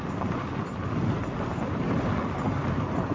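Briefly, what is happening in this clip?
Steady rushing noise of wind on the microphone.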